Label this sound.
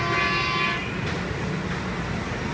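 horn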